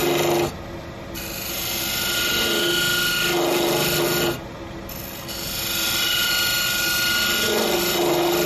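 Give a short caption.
Beading tool cutting into a wooden disc spinning on a lathe, rocked into one bead after another.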